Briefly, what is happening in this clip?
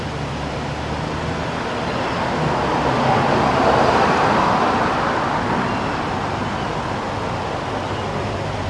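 Steady outdoor background hiss with passing road traffic.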